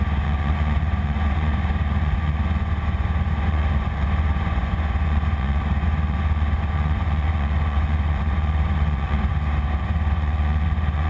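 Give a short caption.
Piper PA-15 Vagabond's engine and propeller heard from inside the cabin, droning steadily at cruise power in flight with an even, deep hum.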